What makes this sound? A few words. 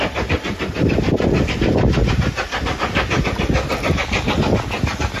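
steam locomotive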